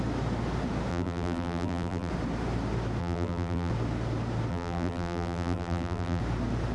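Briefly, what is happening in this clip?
Diesel engine of a motor cargo barge running steadily under way, a constant low drone, with churning propeller wash and wind buffeting the microphone.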